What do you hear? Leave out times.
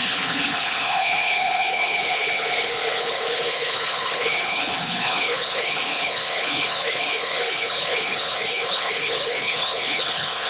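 A thin steel pick scraping and prying crusty rust out of the socket of a rusted WW1 Mosin–Nagant bayonet, in irregular scrapes and clicks.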